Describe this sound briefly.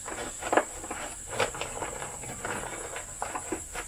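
Scattered rustles and light clicks as an empty paper bag is handled and fitted into an upright vacuum cleaner.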